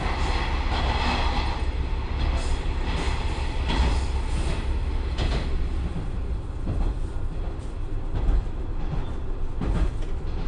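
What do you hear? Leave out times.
Onboard running sound of a JR Shikoku 1500 series diesel railcar at speed, heard inside the passenger cabin. A steady low rumble comes from the running gear and its Komatsu diesel engine, with wheels clicking over rail joints.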